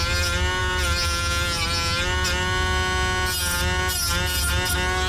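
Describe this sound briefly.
Small battery-powered rotary tool with a cut-off disc running at a steady high whine, grinding the metal tabs on a small transformer, with bursts of grinding noise and slight dips in pitch as the disc bites.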